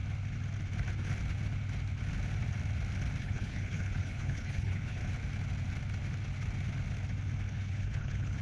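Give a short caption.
Cruiser motorcycle engine running steadily at road speed, with a constant rush of wind over the microphone.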